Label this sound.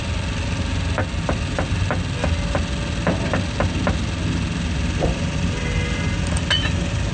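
knocking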